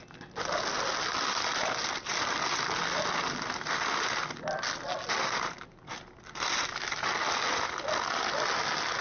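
Several cats crunching and chewing prawn crackers close to the microphone: dense, crackly crunching broken by a few short pauses.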